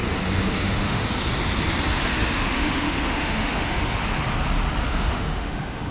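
Road traffic noise on a wet street: a steady hiss of tyres on wet tarmac that swells through the middle and drops away shortly before the end.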